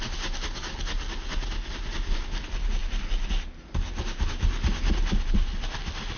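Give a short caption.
Stencil brush pounced rapidly onto a stencil over a tea towel, a dense run of quick dabbing taps. Because the table shakes, the camera picks this up as a heavy low rumble.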